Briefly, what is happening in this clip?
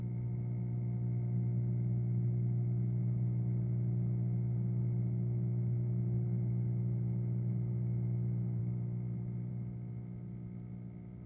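Steady electric hum of the aquarium's water pump motor, heard underwater through the submerged camera, swelling and fading as the camera moves closer to and away from it.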